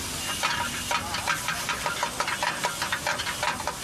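Metal spatula scraping and clanking against a wok in quick, irregular strokes, about three or four a second, as food is stirred and tossed, over a steady hiss of frying.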